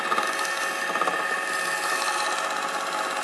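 7.5 kW three-phase induction motor, fed from a UPS battery through its inverter, humming steadily while a wooden block is pressed against its spinning shaft as a friction load. The motor keeps running under the load, its speed sagging slightly.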